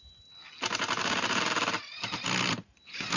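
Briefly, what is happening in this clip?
Power impact driver running screws into wood to mount a gate latch. It runs in a series of bursts.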